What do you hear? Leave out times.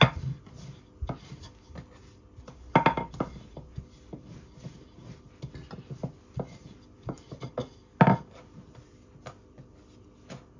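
Kitchen knife knocking and tapping on a cutting board in an irregular run for most of the stretch. A few louder strikes ring with a clink. A faint steady hum sits underneath.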